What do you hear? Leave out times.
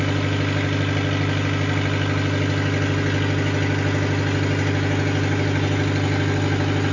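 Lister HA4 four-cylinder air-cooled diesel generator engine running steadily at constant speed, loud, with no muffler fitted.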